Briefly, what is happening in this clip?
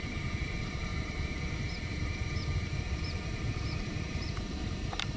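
Steady low rumble of a vehicle on the move.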